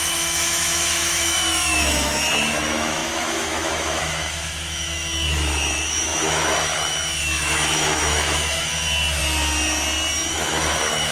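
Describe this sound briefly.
Compass Atom 500 electric RC helicopter flying in idle-up: a steady motor and gear whine with the main rotor blades whooshing.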